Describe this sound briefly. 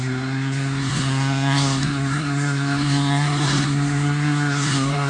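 Backpack brush cutter engine running at high speed while its blade cuts through tall grass and weeds, the engine pitch dipping slightly now and then, with ticks and swishing as the blade strikes the stems.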